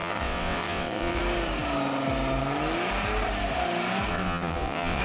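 Modified off-road 4x4's engine revving, its pitch rising and falling repeatedly as the vehicle churns through deep mud.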